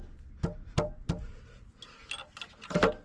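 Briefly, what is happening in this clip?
Sharp metallic clicks and clinks of hand tools working engine bolts.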